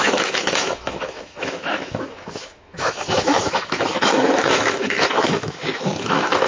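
Latex modelling balloons being squeezed and twisted by hand into a rose bud, the rubber rubbing with an irregular crackle that stops briefly about two and a half seconds in.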